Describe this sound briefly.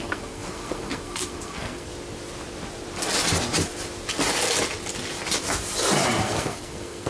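Cardboard box and plastic wrapping rustling and crinkling as the packed item is handled.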